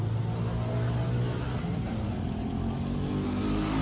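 A motor vehicle engine running close by, its pitch rising and getting louder over the last couple of seconds as it revs or accelerates.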